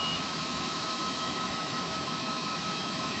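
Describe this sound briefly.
Jet airliner engines on the runway during landing, a steady rush of jet noise with faint whining tones.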